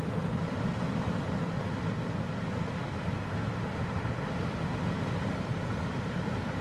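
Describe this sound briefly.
Steady rumble of a car driving at highway speed, heard from inside the cabin: tyre and wind noise through a part-open side window, unchanging throughout.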